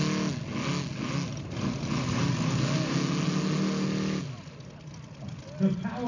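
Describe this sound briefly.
Moki 250cc radial engines of giant-scale RC warbirds running on the runway, their pitch rising and falling with the throttle.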